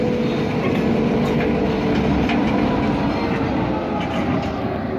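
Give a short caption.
Slow-moving ballast train: loaded hopper wagons dumping crushed-stone ballast through open chutes onto the track with a continuous rushing hiss.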